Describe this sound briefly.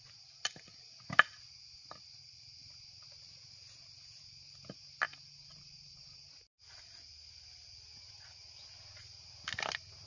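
Steady high insect chorus.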